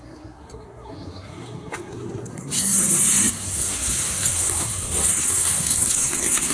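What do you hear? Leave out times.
Tomahawk ribeye steaks sizzling on a grate over a charcoal fire while being basted with butter, a steady hiss flecked with small crackles.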